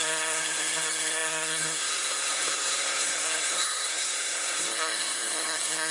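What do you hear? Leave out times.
AC TIG welding arc buzzing on a 7075 aluminum joint. A steady hum comes first.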